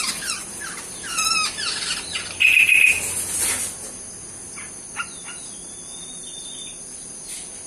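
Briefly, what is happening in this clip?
Black-naped orioles calling in an aviary.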